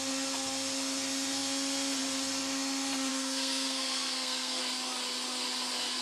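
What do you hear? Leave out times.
Electric countertop blender running, blending a thick green hair-treatment mixture.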